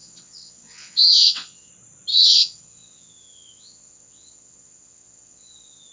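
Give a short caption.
Oriental magpie-robin calls.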